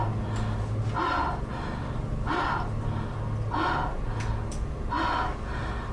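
A woman gasping sharply in an even rhythm, five times, about once every second and a third, over a low steady hum.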